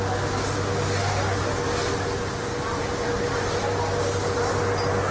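Boat engine running under way: a steady low drone with a thin, even hum above it, over a rushing hiss of wind and water.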